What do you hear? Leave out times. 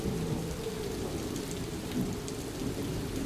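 Thunderstorm: heavy steady rain.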